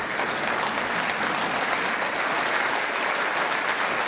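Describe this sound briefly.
Audience applauding.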